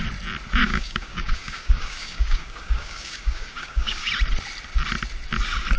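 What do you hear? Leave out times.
Kayak moving through shallow floodwater: irregular splashing and sloshing, with wind thumping on the microphone.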